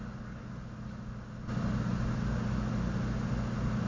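Steady low hum with a faint pulsing underneath and a light hiss, the hiss getting a little louder about one and a half seconds in; no speech.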